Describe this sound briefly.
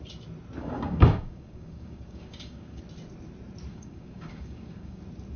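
Kitchen utensils clinking and knocking.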